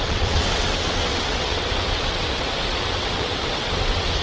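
Steady rushing noise of a large fountain's falling water, with a low rumble underneath.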